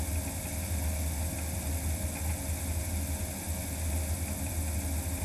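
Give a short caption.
The all-electric DHC-2 Beaver floatplane, with its magniX magni500 electric motor and propeller, running at speed on its floats across the water. It is heard as a steady drone with a couple of held tones, over a strong, unsteady low rumble of wind at the wing-mounted microphone and the rush of the floats' spray.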